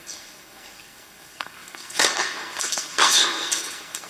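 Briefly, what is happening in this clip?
Tennis balls struck by rackets and bouncing on the court during a doubles rally: a few faint pops.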